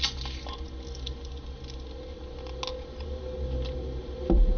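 Scattered faint clicks and soft handling rustle over a steady low hum, with one dull thump about four and a half seconds in.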